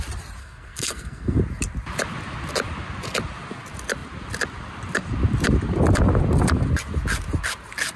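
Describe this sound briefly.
Chef's knife slicing a red onion on a wooden cutting board, a run of irregular sharp knocks as the blade strikes the board.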